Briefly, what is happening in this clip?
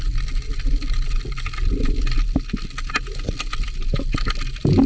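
Water noise from crab hunting in shallow seawater.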